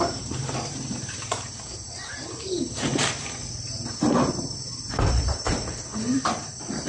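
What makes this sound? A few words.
rooster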